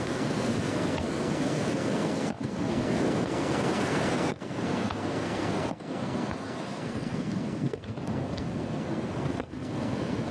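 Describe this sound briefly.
Fireworks display.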